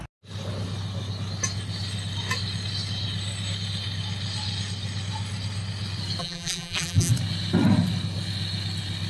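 Portable gas stove burning under a clay pot with a steady low hum and hiss. A few knocks about six and a half to seven and a half seconds in, then a sizzle that grows as leaves are dropped into the hot oil in the pot.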